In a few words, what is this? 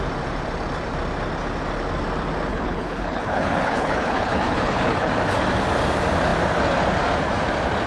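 truck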